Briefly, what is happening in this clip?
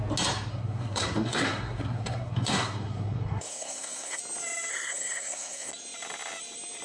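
Tongue-and-groove pliers clanking sharply on a welded steel hasp and hinge, four metal strikes over a steady low hum.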